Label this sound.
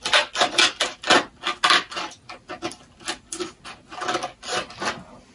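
plastic packaging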